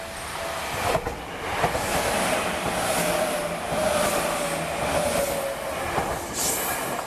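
Level-crossing warning bell ringing in a steady rapid pattern, drowned out about a second in by a Tokyu Oimachi Line electric train passing close by: rumble, clacks of the wheels over rail joints and a steady whine. The train noise fades near the end and the bell comes back.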